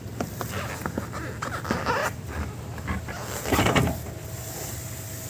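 Footsteps and handling noise from someone moving about inside an empty bus: scattered light clicks and knocks, with one louder scuffing noise a little past three seconds in.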